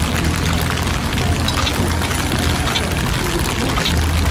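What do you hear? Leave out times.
Water running and splashing steadily on a wet street.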